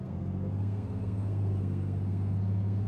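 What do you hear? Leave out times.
Isuzu Erga city bus (QKG-LV234L3) under way, heard from inside the passenger cabin: its 4HK1 four-cylinder turbo-diesel gives a loud, steady low drone.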